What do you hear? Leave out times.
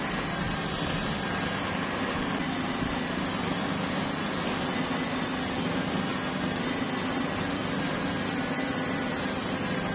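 Crane's engine running steadily under load while hoisting a concrete bucket, a low, even hum.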